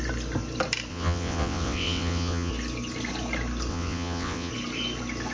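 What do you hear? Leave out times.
Steady running water, as at a kitchen sink.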